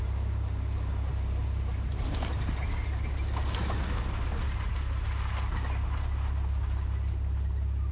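Ford Ranchero driving along a paved road: a steady, loud, low rumble of wind and road noise, heard from a camera mounted outside over the hood.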